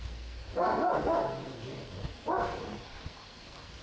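Dog barking: a quick run of about three barks about a second in, then a single bark a second later.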